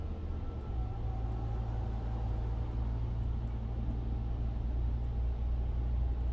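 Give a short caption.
Interior of a Scania OmniLink bogie bus driving at speed: the biodiesel engine's low steady drone together with road and tyre noise, heard inside the passenger cabin.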